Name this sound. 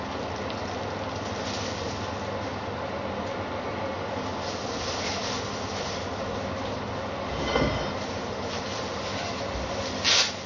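plastic bag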